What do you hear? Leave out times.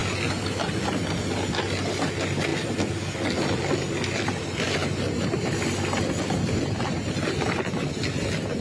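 Fishing boat's engine running steadily under way, a loud low drone with constant rattling and clatter, and water rushing along the hull.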